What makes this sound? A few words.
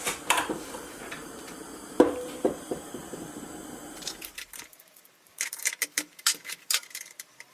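propane torch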